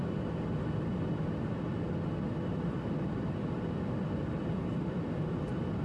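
Steady cabin noise of a Boeing 737 MAX 8 in flight: its CFM LEAP-1B turbofan engines and the airflow make an even, low rush heard from a window seat over the wing.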